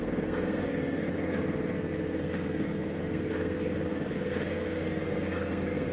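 A steady mechanical hum with several unchanging tones over a soft even hiss, at a constant level throughout.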